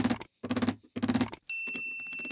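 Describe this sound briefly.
A wood chisel cutting and paring the recess in a painted wooden door jamb.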